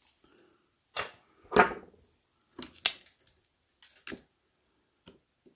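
Handling noise during soldering: about eight light knocks and clicks at irregular intervals as the soldering iron and solder wire are worked against a battery terminal tab and its plastic case, the loudest about two seconds in.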